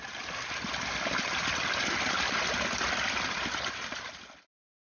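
Water pouring from a bamboo spout and splashing onto wet rocks: a steady rushing splash that grows louder, then fades and cuts off about four and a half seconds in.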